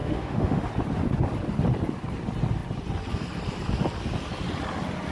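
Wind buffeting the microphone over the rumble of a moving vehicle on the road.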